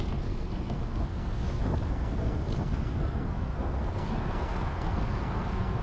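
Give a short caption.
Wind rushing over a moving microphone, a steady low rumble, with road traffic faintly beneath it.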